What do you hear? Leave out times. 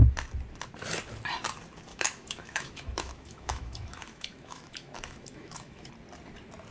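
Close-up wet mouth sounds of sucking and chewing jelly, a steady run of small clicks and squelches.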